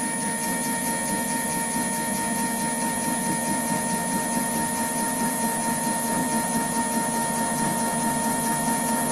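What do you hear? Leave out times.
Stepper motor drives of a CNC-converted Optimum TU 2004V mini lathe moving the carriage and cross slide.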